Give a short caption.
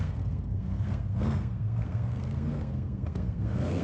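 Rock bouncer buggy engines revving hard in repeated throttle bursts, the pitch climbing and falling with each blip.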